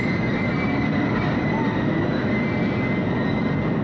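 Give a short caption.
Passenger train moving through a station, its steel wheels rumbling and clattering on the rails.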